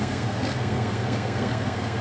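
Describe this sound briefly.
Electric fan running with a steady hum and whir, with a few faint clicks of someone chewing a sandwich.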